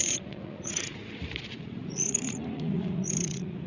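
Short, harsh high-pitched bird chirps repeating about once a second, the first the loudest.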